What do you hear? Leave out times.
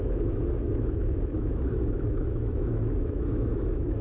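Steady wind rush buffeting the microphone of a handlebar-mounted camera on a road bike riding at speed, mixed with the low hum of tyres rolling on asphalt.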